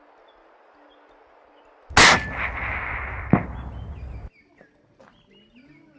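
A single scoped rifle shot, very loud and sharp, about two seconds in, followed by about a second of rustling noise and then a second, shorter sharp crack.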